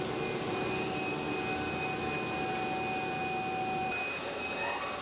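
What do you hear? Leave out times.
Steady machine noise of workshop equipment: a loud hum with several held whining tones, one high and clear.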